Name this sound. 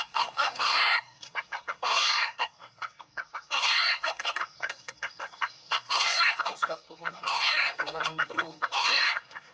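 chicken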